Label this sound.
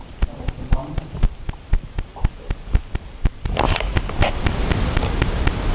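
recording noise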